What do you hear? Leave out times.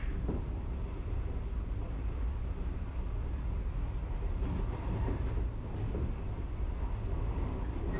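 Electric local train running along the line, heard from inside the rear cab: a steady low rumble of wheels on rail with a click now and then as the wheels pass rail joints.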